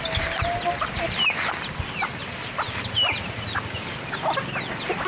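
Chickens clucking in short, scattered calls, heard faintly, over a steady high hiss.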